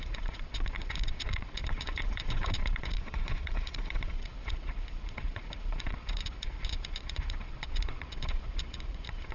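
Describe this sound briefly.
Mountain bike rolling fast down a dirt trail: tyres on dirt and gravel, with the bike rattling and clattering over rough ground and wind buffeting the microphone.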